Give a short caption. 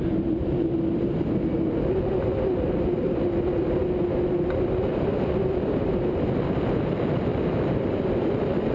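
Loud, steady wind rushing over the microphone of a camera mounted on a flying tandem hang glider's wing, with a low wavering hum underneath.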